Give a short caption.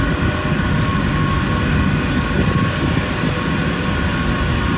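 Steady drone of oil-field processing plant machinery.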